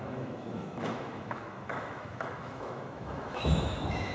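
Sharp clicks of a table tennis ball striking bats and the table, several of them about half a second apart. Near the end a louder high-pitched squeal sets in.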